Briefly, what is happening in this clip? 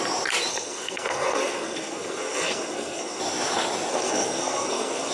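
Steady high-pitched chorus of forest insects, unchanging throughout.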